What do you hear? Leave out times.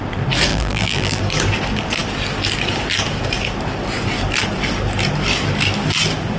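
Close-up food-preparation sounds: a metal spoon stirring and scraping a wet minced-meat and scallion filling in a plastic bowl, heard as a series of small sharp clicks, squelches and taps.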